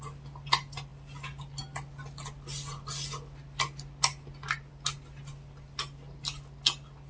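Eating sounds: faint, irregular sharp clicks from chewing and from wooden chopsticks picking food out of a bowl, over a steady low hum.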